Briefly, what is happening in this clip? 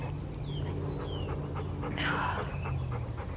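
Golden retriever panting close to the microphone.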